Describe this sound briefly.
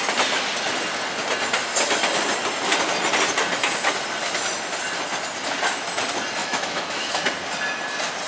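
VIA Rail LRC passenger cars rolling past, their wheels clattering over the track with irregular sharp clicks.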